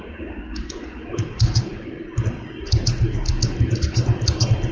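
Computer keyboard keys clicking: a few scattered key presses, then from about three seconds in a quick regular run of taps, several a second, as the Tab key is pressed repeatedly.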